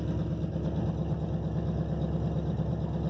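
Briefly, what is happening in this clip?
1978 Chevrolet farm truck's engine idling steadily while warming up after a cold start, heard from inside the cab.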